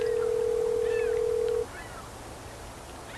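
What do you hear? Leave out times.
Birds chirping outdoors.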